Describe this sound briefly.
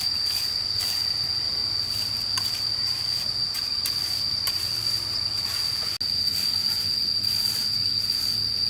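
Insects droning on one steady high-pitched note.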